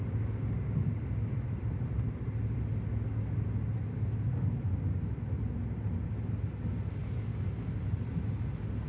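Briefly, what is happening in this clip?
Steady driving noise inside a moving car's cabin.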